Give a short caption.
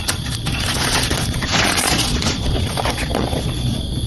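Plastic shrink-wrap on an Apple Watch SE box crinkling and crackling as the box is handled and set down. There are several sharp crackles and taps.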